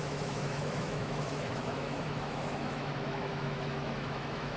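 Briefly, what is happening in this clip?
Electric train running along the track: a steady rumble of wheels on rails.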